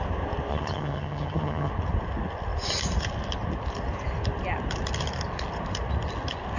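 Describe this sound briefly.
Quad roller skate wheels rolling on a hard outdoor court surface, a steady low rumble with scattered light clicks.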